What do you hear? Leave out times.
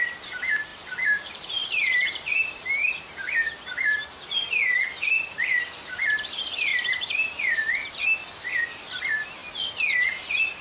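Rufous-bellied thrush (sabiá-laranjeira) singing a long run of whistled phrases.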